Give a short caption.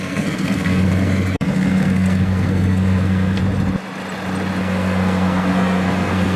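Kubota combine harvester's diesel engine running steadily under load as it cuts and threshes rice, with the sound changing abruptly a few times where shots are cut together.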